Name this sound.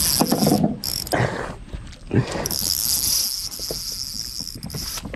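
insects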